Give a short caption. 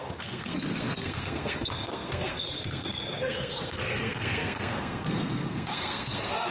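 Basketball game sounds in a gym: a ball bouncing repeatedly on the hardwood floor, short high squeaks and indistinct shouting from players, all echoing in the hall.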